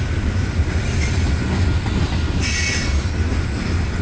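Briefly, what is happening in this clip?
Freight train of tank cars and covered hoppers rolling past at close range: a steady low rumble of wheels on rail with clickety-clack. Several brief high-pitched wheel squeals stand out over it.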